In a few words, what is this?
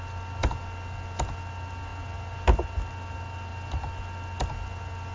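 computer mouse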